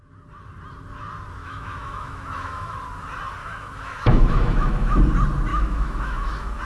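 Crows cawing, fading in from silence. About four seconds in, a sudden deep boom rumbles on for a few seconds, louder than the caws.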